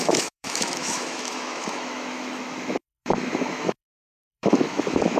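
Outdoor waterfront ambience and wind noise on a phone microphone, with scattered handling clicks. The sound cuts out abruptly to dead silence three times, dropouts in the recording, the longest for over half a second about three and a half seconds in.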